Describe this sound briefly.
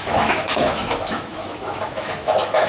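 Two dogs, a Golden Retriever and a young Greater Swiss Mountain Dog, play together: short vocal sounds from the dogs come now and then among many sharp clicks and knocks.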